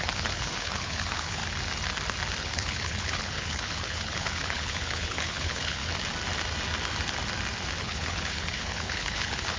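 Diesel locomotive engine running with a steady low drone as the train pulls slowly out, under an even hiss of rain.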